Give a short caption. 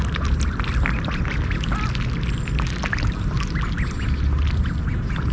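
Mallards, a hen and her nearly grown brood, quacking at intervals while feeding on oats in the water, with many quick clicks from their bills dabbling. A steady low rumble runs underneath.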